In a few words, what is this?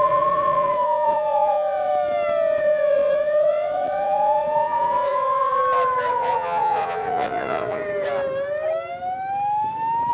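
siren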